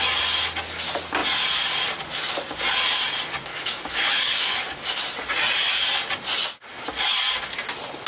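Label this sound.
axe stropping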